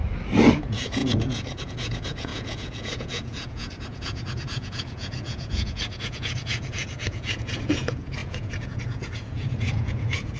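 Hand-tool work on the engine: a couple of knocks, then a fast run of short scratchy strokes for about seven seconds, thinning out toward the end.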